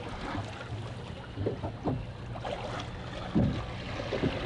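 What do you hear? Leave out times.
A fishing boat on the water: a steady low hum under irregular knocks and slaps of water against the hull.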